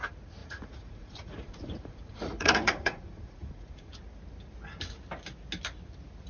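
Small metal parts and tools clinking and clicking as they are handled, in a few short clusters, the loudest about two and a half seconds in.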